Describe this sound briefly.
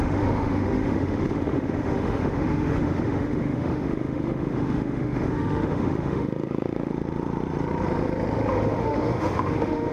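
Single-cylinder dual-sport motorcycle engine running under varying throttle on a rough, rocky trail.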